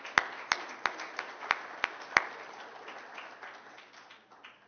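Audience applauding, with one person's claps standing out loud and close at about three a second. Those claps stop about halfway through and the rest of the applause fades away near the end.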